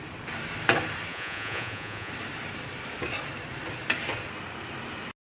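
Mint leaves frying in oil in a kadai as a spatula stirs them: a steady sizzle with stirring, and two sharp clinks of the spatula on the pan, about half a second in and again about three and a half seconds in. The sound cuts out briefly near the end.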